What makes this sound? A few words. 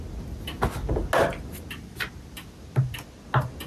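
ticking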